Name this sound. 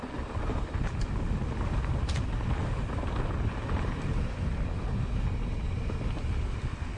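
mountain bike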